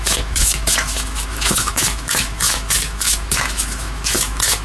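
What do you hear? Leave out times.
A deck of oracle cards being shuffled by hand.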